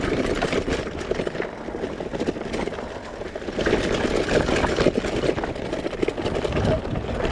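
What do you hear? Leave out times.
Riding noise of a mountain bike on a trail.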